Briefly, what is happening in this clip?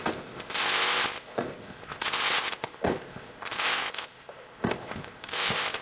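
A Happy Family Fireworks HF 255-1704S 255-shot compound fireworks cake firing, with rapid sharp reports as its shells launch and burst.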